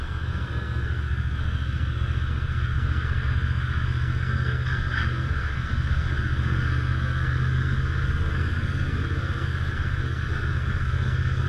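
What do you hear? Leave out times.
Motorcycle engine running steadily while riding at cruising speed, with wind noise on a helmet-mounted microphone.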